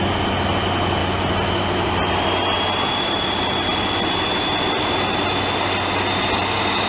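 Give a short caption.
HO-scale model train running on the track: a high electric-motor whine that rises slowly in pitch over the rattle of wheels on rail.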